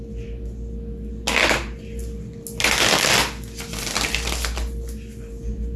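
Tarot cards being shuffled: two short riffling bursts about a second apart, the second longer and louder, then softer rustling of the cards.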